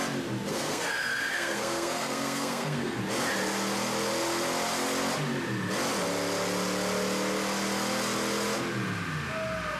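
Chevy 283 small-block V8 with side-pipe exhausts pulling hard on a chassis dyno in a quarter-mile run. The revs climb and drop sharply at three gear shifts, hold high, then fall away as the throttle is let off about eight and a half seconds in. A brief squeal of wheel spin comes just after the first shift.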